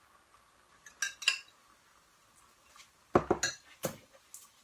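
Metal kitchenware clinking and knocking: a metal ladle and a künefe pan being handled and set down, with a couple of light clinks about a second in and a louder run of knocks past the midpoint.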